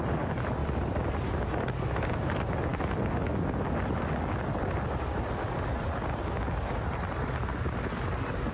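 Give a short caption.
Loud, steady engine of a Saen Saep canal passenger boat running under way, with wind and rushing water.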